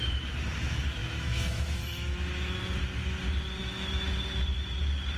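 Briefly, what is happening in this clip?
Sportbike engine running at highway speed under heavy wind buffeting on the microphone.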